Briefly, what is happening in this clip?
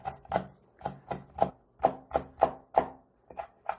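Kitchen knife finely chopping cheongyang chili peppers on a wooden cutting board.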